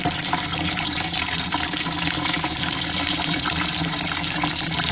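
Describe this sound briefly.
Shower running: a steady hiss of water spraying and splashing.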